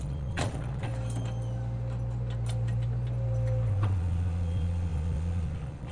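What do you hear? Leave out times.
A heavy machine's engine running steadily.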